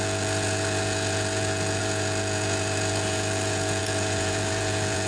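Steady electrical hum: a low drone with several fixed higher tones, unchanging throughout, and one faint click about four seconds in.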